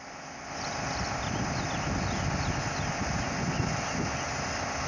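Caterpillar C18 ACERT diesel engine of a CAT 745C articulated water truck running, a steady low rumble that swells over the first second.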